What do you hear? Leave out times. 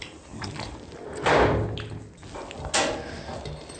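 Two people eating rice and curry by hand from steel plates: chewing, and fingers mixing the food on the plates.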